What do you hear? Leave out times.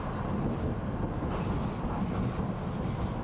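Tram running along the track: a steady rumble and hiss of wheels on rails, with scattered clicks as the wheels pass over rail joints.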